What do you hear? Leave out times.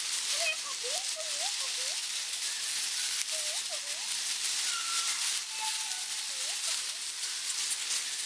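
Dry fallen leaves rustling and crackling continuously as beagle puppies scramble through a deep pile of them, with short squeaky puppy whines and yelps, rising and falling in pitch, scattered through.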